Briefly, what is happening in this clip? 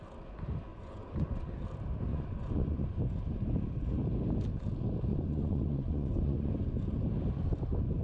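Wind buffeting the microphone of a chest-mounted action camera on a moving road bike, a low gusty rumble.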